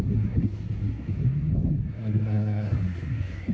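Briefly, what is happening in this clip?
Road traffic: cars driving through an intersection, a steady low rumble of engines and tyres, with wind on the microphone.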